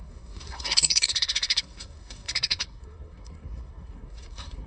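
Brown-headed cowbird giving a harsh, rapid rattling chatter, the female's call, twice: a longer burst about a second in and a shorter one soon after.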